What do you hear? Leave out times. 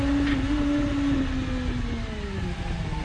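New Way Mamba side-loading garbage truck's engine, first rising and falling in speed as the truck drives and shifts.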